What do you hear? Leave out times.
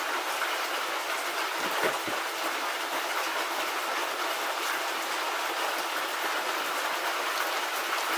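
Steady rain falling, an even hiss that runs without letting up, with a couple of faint knocks in it.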